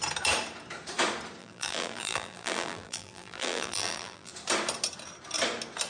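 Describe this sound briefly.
Pieces of a stainless steel moka pot and a metal spoon handled by a capuchin monkey: irregular clinks, taps and knocks of metal on metal.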